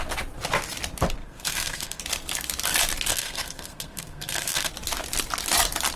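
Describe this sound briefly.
Clear plastic wrapping being torn open and crinkled by hand off a trading-card box and its cards, in irregular bursts of crackling and rustling, with light handling of the cardboard box.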